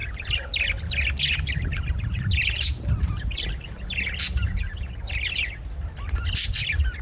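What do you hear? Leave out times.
Several budgerigars chirping and chattering continuously in quick short notes, with the occasional harsher squawk.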